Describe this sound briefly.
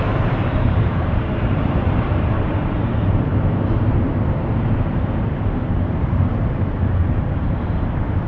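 Steady low rumble and hiss inside a moving cable car cabin, with no distinct knocks or events.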